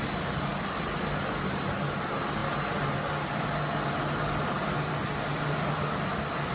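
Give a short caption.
Machinery of a running snack pellet extrusion and frying line: motors, conveyors and a rotating drum making a steady, loud mechanical drone with a low hum and a thin, steady high whine over it.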